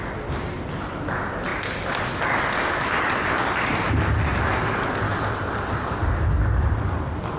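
Audience applauding, swelling about two and a half seconds in and fading away near the end.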